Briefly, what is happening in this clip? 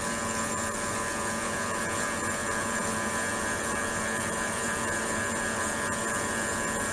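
Ultrasonic water tank running: a steady hum made of several fixed tones over a faint hiss.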